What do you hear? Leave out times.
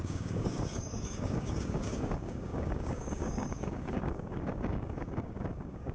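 Motorcycle being ridden through town traffic: its engine running steadily under wind rush on the microphone, with other vehicles passing close by.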